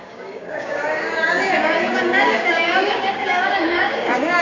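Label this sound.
people talking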